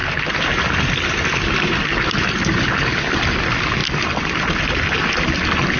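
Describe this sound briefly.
Steady trickle of water pouring from a concrete drainage pipe outlet into an irrigation channel, with a handful of short sharp clicks scattered through.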